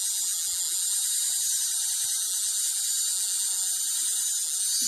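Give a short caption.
Fishing reel's drag buzzing steadily as the kite pulls line off the spool.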